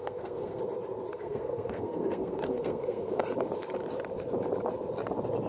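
Loud, steady hum of the YI handheld gimbal's motors, picked up by the YI 4K+ camera's own microphone: the motor noise that spoils this camera-and-gimbal setup. Over it come scattered clicks and scratches of a dog's teeth on a plastic frisbee, with panting.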